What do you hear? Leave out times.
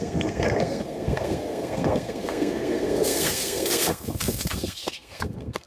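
Longboard wheels rolling fast over asphalt, heard from a camera riding on the board.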